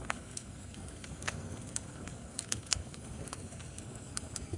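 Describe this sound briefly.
Crackling fire: a steady low rumble with irregular sharp pops and snaps.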